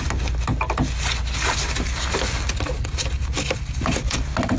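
Pliers squeezing a spring hose clamp on a coolant hose: scattered small metallic clicks and scrapes, with a few sharper clicks about four seconds in.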